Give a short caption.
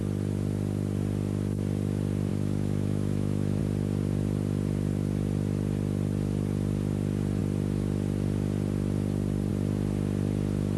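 Steady low engine drone of constant pitch, slowly growing louder.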